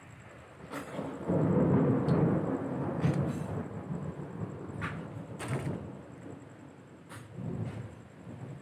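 Thunder rumbling in a storm: a low roll swells about one and a half seconds in and rolls on for a couple of seconds before fading, with fainter rumbles later. A few sharp clicks sound over it.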